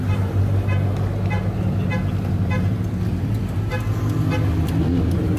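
Pagani Huayra's twin-turbo V12 running at low speed as the car creeps past, a steady deep drone. A short, sharp beep repeats about every 0.6 s.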